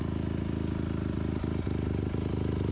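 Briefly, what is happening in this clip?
Dirt bike engine running under riding load.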